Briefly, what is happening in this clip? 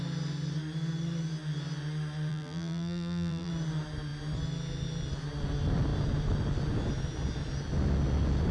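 Multirotor drone's electric motors and propellers buzzing close to the onboard camera, their pitch wavering up and down as the flight controller changes motor speeds.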